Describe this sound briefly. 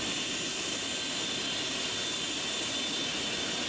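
A Eurocopter EC120B Colibri's Arrius turboshaft engine and rotors running on the ground before lift-off. A steady turbine whine sits over a rushing noise.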